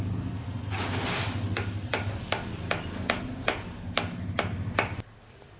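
Rubber mallet tapping about ten times, a few strikes a second, on a steel socket used as a driver to seat a new oil seal on a motorcycle's front fork tube. A steady low hum runs underneath and stops with the last tap.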